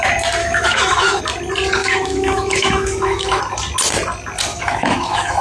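Tap water running into a bucket, a steady rushing. Two sharp wet clicks about four and five seconds in, from fingers being licked.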